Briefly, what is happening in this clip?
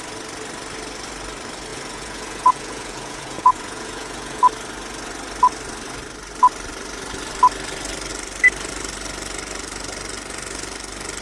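Old-style film projector rattle with film hiss, the sound of a film countdown leader.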